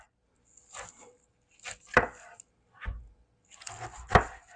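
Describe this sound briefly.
A knife cutting up a pineapple on a cutting board: about five sharp chops down onto the board, with sawing and scraping between them.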